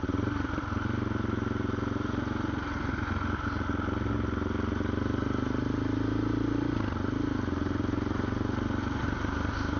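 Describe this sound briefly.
CCM 604e supermoto's single-cylinder four-stroke engine running under way, heard from the rider's seat.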